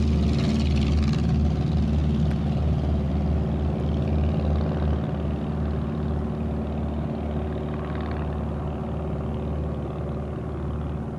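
Small homebuilt parasol-wing airplane's piston engine running at takeoff power, its steady drone fading as the plane lifts off and climbs away.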